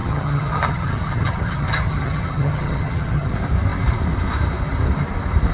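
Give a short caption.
John Deere 7290R tractor running steadily under load, pulling a John Deere V451R round baler pressing straw, with a few light clicks from the baler as it finishes and ejects a round bale.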